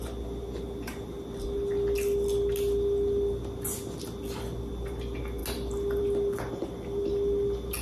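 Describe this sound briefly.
Close-up eating sounds of someone eating seafood: wet chewing and smacking with many sharp clicks. A faint steady hum at a single pitch switches on and off several times.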